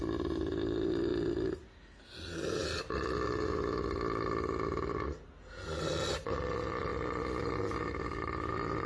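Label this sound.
dog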